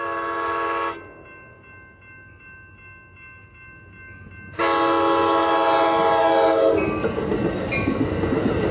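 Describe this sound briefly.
Railroad crossing bells ring steadily while an approaching Amtrak San Joaquin passenger train sounds its horn in a series of blasts.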